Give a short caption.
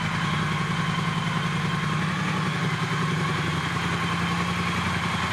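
A few faint clicks.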